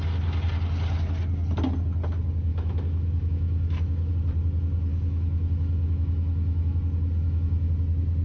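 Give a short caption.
Tow truck's engine idling steadily with a deep, even hum.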